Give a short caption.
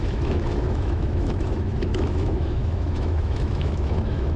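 Wind buffeting the microphone of a camera carried by a racing cyclist, a steady low rumble, with frequent short clicks and rattles of the bicycle running over rough ground.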